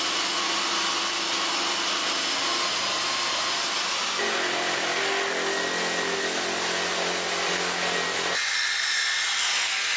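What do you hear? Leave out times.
Metabo STEB 65 Quick 450 W jigsaw with a metal-cutting blade, cutting through a copper heating pipe without pendulum action.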